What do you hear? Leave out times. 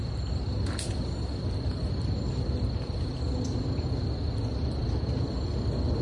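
Riverside ambience: a steady low rush of wind and moving river water.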